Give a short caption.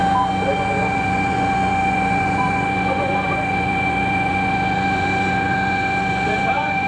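Steady machinery hum with a high whine inside an M109A6 Paladin self-propelled howitzer's crew compartment.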